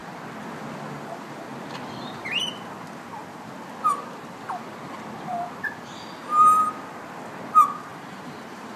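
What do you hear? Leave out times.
Australian magpie singing a quiet, rambling warble of short whistled notes and slurred glides, irregularly spaced.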